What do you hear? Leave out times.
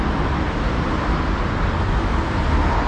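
Steady road traffic on a city street: a constant low rumble of engines and tyres.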